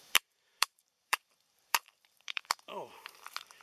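Chunks of quartzite rock knocked together by hand: four sharp clacks about half a second apart, then a quick run of lighter clicks as the brittle rock breaks.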